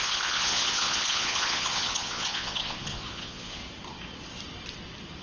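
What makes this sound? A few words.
audience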